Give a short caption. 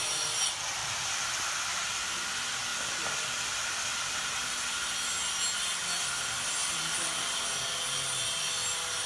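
Angle grinder running, its disc cutting grooves into a thick wooden chopping board.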